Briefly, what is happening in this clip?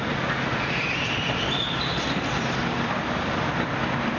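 Large Hitachi ZX870 LCH excavator's diesel engine running steadily under load as its hydraulics dig, lift and swing the bucket.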